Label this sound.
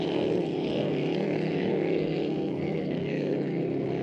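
hydroplane engine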